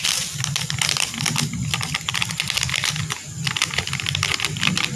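Plastic seasoning sachet crinkling and crackling in the hand as it is squeezed and shaken to empty the powder out, a string of irregular sharp crackles with a couple of short pauses.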